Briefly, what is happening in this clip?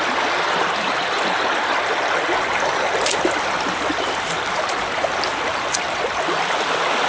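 Steady rush of a flowing river.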